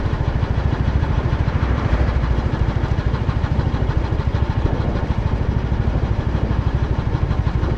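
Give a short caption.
Royal Enfield Bullet's single-cylinder engine running steadily as the motorcycle is ridden along.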